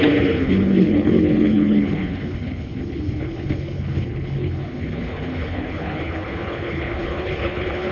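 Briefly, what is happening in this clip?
Dirt late model race car's V8 engine running.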